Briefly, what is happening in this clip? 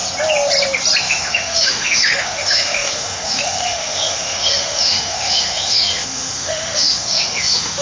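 Birds chirping and calling throughout, many quick high chirps over lower repeated warbling calls, with a steady high-pitched drone underneath.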